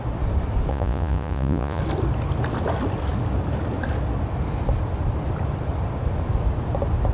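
Swimming-pool water lapping and splashing lightly as swimmers move through it, over a steady low rumble.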